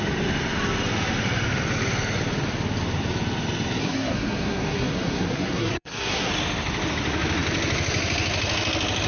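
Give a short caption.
A motor vehicle engine running steadily under outdoor background noise, with indistinct voices.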